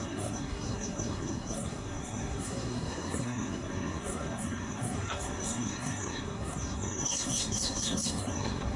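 Small birds chirping again and again, with a quick burst of loud, rapid chirps about three-quarters of the way through, over the steady low hum of the moving funicular car.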